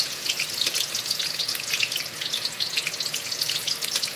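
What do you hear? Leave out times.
Sliced onion rounds frying in hot oil in a wok.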